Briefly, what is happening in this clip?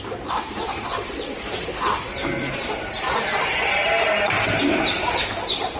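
Birds chirping and clucking over and over in short calls.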